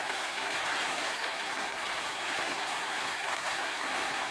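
Catla, rohu and mrigal carp crowded in a drawn-in net, thrashing and splashing at the water's surface in a steady, dense mass of splashing.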